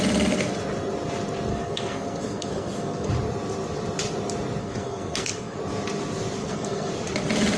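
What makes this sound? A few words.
sewing machine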